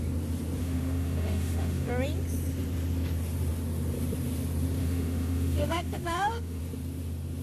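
Pontoon boat's four-stroke outboard motor running steadily under way, with the rush of wake and wind. Short rising voice-like calls cut in about one and a half seconds in and again about five and a half seconds in.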